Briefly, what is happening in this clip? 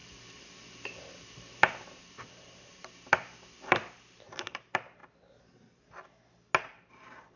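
Scattered clicks, knocks and light clatter of containers and utensils being handled on a table, with stretches of rubbing and scraping between them.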